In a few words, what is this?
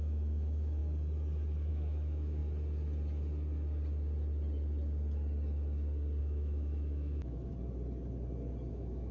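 rumble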